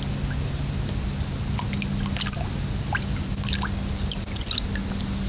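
White ibis wading in shallow swamp water close to the microphone: small splashes, drips and clicks as its feet and bill move through the water, bunched between about one and a half and four and a half seconds in.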